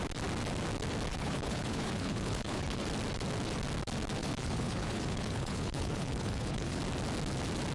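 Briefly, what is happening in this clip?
Wind rushing over the rider's camera microphone, loud enough to overload it, over the steady drone of a Yamaha R3's 321 cc parallel-twin engine cruising at speed.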